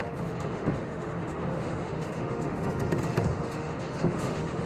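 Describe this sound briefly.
Steady low rumble of a car heard from inside the cabin, with a few sharp clicks.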